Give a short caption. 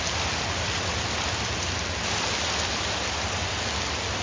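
Steady, even rushing noise with no clear source, like a wind or surf ambience bed.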